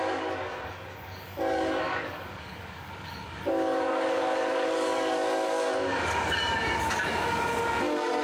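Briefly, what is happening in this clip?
Freight train diesel locomotive's air horn sounding the grade-crossing signal, long, long, short, long.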